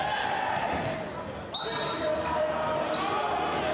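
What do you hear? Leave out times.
Ball kicks and bounces echoing off the floor and walls of a sports hall during an indoor football match, over the continuous voices and calls of players and spectators.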